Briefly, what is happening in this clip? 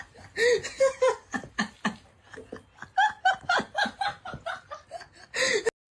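A person laughing hard in quick, high-pitched bursts, some breathy and wheezing, over a mess of flour on the cat's face.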